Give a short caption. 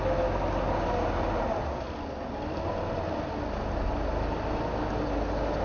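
Toyota Land Cruiser 80-series 4x4s on big mud tyres working through deep mud, engines running under load with revs rising and falling.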